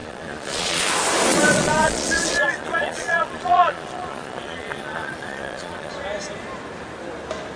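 Cricket stadium ambience with scattered distant voices and shouts. For about two seconds a rush of noise swells and then cuts off suddenly, under a cluster of short calls that carries on to about three and a half seconds in.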